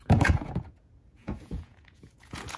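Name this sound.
card packs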